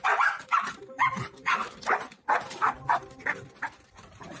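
Dog barking over and over: about a dozen short barks a few tenths of a second apart, growing quieter toward the end and stopping about four seconds in.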